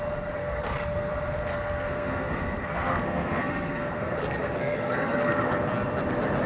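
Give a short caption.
Jet airliner engines running loudly.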